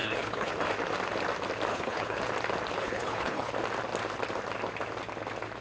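Audience applauding, the clapping fading away near the end.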